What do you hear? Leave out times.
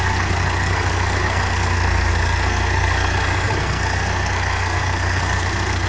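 Kioti RX7320 tractor's four-cylinder diesel engine running steadily.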